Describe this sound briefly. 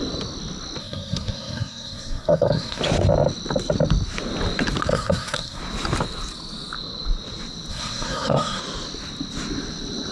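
Steady chorus of crickets chirping, with scattered short knocks and clicks.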